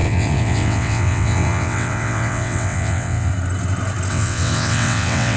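Car engine idling steadily, a low even rumble.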